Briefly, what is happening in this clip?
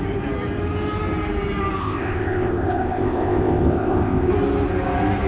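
A pack of Lightning Sprint mini sprint cars racing on a dirt oval: several small, high-revving motorcycle-type engines running at once, their pitches rising and falling as they go through the turns.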